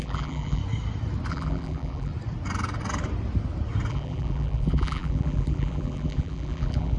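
Horse cantering on the sand footing of a dressage arena: muffled hoofbeats and the horse's breathing, irregular and short, over a low steady rumble.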